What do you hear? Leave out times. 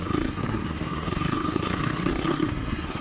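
KTM 250 XC-F four-stroke single-cylinder dirt bike engine running under the rider, its revs rising and falling over and over as it is ridden through mud.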